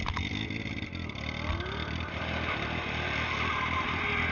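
BMW S1000RR sport bike's inline-four engine idling steadily at a standstill. Two sharp knocks right at the start.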